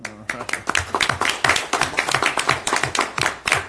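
A small audience applauding, with separate hand claps heard in a quick uneven run; it starts about half a second in and fades right at the end.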